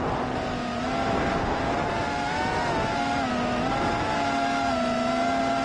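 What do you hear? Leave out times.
FPV quadcopter's electric motors and propellers whining, as heard through the onboard camera, the pitch dipping and rising with the throttle.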